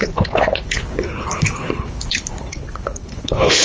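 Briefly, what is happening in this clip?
Close-up eating sounds of a person slurping and chewing jjapaguri (black bean sauce instant noodles): a steady run of wet mouth clicks and smacks.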